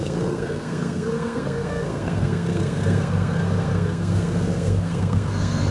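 Ginger tabby cat purring steadily, growing louder about two seconds in.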